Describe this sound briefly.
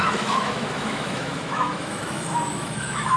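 A garbage truck's engine rumbling as it pulls away, growing slowly quieter.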